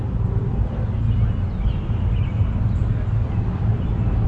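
Outdoor ambience: a steady low rumble of wind on the microphone, with a few faint bird chirps about two seconds in.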